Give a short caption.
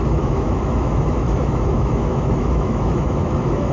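Cabin noise of an Airbus A321neo climbing after takeoff: a steady roar of its CFM LEAP-1A engines and the rushing airflow, heavy in the low end.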